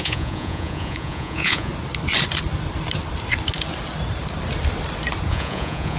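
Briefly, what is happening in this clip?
Scattered light metallic clinks and short scrapes as a brass Trangia alcohol burner is handled and lit inside a small folding steel stove.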